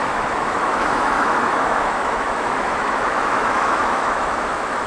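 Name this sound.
ambience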